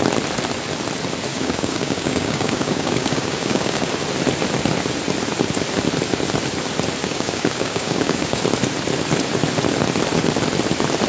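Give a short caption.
Heavy rain falling steadily on water, leaves and muddy ground, with many close drops ticking.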